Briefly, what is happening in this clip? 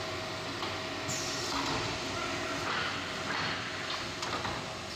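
Stretch film making machine running: a steady mechanical hum and whir with several steady tones.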